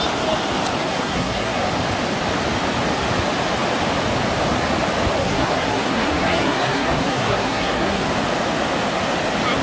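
Low surf washing steadily onto a sandy Gulf of Mexico beach: a continuous, even hiss of small breaking waves.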